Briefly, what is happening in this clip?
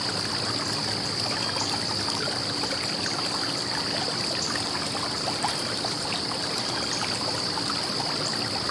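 Steady low hiss with a thin, steady high-pitched whine and a faint hum underneath: background room tone, with a couple of faint ticks.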